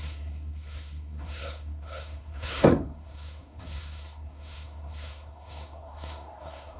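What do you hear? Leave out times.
Paintbrush stroking stain onto a wooden board.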